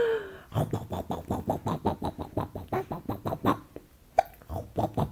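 A short hummed 'mmm', then a rapid run of wet smacking and munching mouth noises, about six a second, from a woman playfully nibbling and kissing a baby's cheek. A few more smacks come near the end.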